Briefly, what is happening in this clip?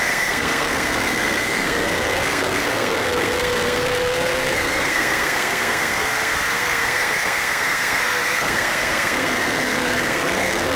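Super late model dirt race car's V8 engine running at racing speed, loud, heard from inside the car.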